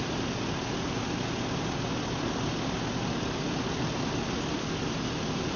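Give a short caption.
A car engine idling steadily, a low hum under an even hiss.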